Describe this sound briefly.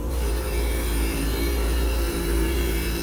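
Bench grinder motor running with a wire wheel, and the steel lamp shade pressed against the spinning wheel, a steady scratchy brushing as the wire strips off old paint.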